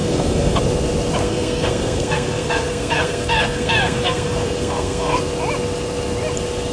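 A bird calling in a quick run of short, falling notes, densest from about two and a half to four and a half seconds in, over a steady low hum.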